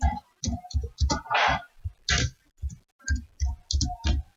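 Computer keyboard keys being typed, an irregular run of short clicks.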